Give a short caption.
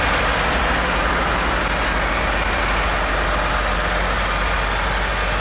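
Diesel engines of parked Peterbilt semi trucks idling, a steady low idle with a hiss above it that doesn't change.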